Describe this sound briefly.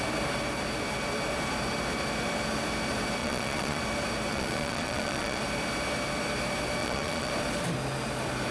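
Fire engine diesel engines running close by, their low note stepping up and down.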